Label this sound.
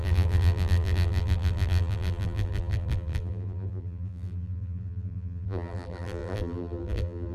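tractor engine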